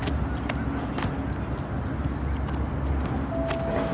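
Footsteps walking along a station platform, a few faint, irregular steps over a steady low rumble.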